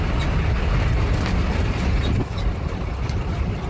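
Open-sided game-drive vehicle driving on a dirt track, heard from inside the open cab: a steady low rumble of engine and tyres on gravel, with a single sharp knock about one and a half seconds in. The rumble gets a little quieter just past halfway.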